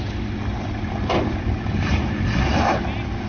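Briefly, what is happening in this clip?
Vehicle engines idling with a steady low hum while a Toyota Land Cruiser is driven off a car-transporter trailer down its metal loading ramps.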